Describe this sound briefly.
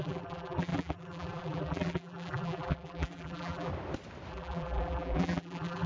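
Daytime fireworks.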